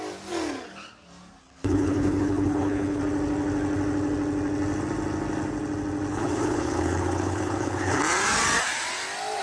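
A Whipple-supercharged Ford Mustang GT's 5.0 V8 revving up and down just after a burnout. After a cut, drag-car engines are held at steady high revs on the starting line. About eight seconds in they launch, the pitch sweeping up as the cars accelerate away.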